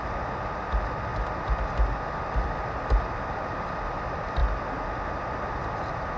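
Computer keyboard keystrokes, a few scattered irregular key presses, over a steady recording hiss with a thin steady tone.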